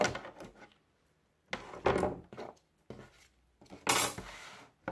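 Hot glue gun and craft materials being picked up and handled on a tabletop: three short bursts of knocks and rustling with quiet between.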